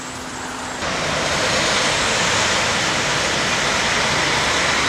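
City street traffic: cars driving past on a busy avenue, a steady hiss of tyres and engines that steps up louder about a second in.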